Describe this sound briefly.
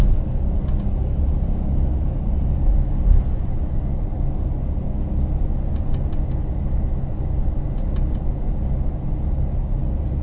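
Temsa Safir Plus coach running under way, heard inside the passenger cabin: a steady low engine and road rumble.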